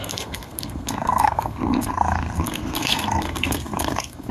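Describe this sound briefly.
Kitten licking creamy paste treat from a squeeze tube: quick wet smacking and lapping clicks, with a steady purr underneath.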